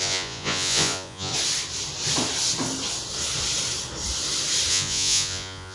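Hands rubbing and smoothing a yellow paper circle down onto a paper plate: soft, faint paper swishes in a run of strokes that stops shortly before the end.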